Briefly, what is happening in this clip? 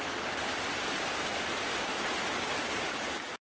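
Fast-moving floodwater rushing steadily.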